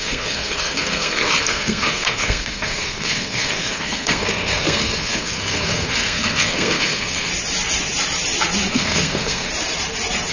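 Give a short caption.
Scattered clicks and knocks of a ratcheting torque wrench and socket being worked on cylinder head bolts during angle torquing.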